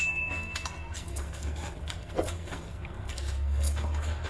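A person chewing and biting food close to the microphone: many small wet mouth clicks, with a steady low hum underneath.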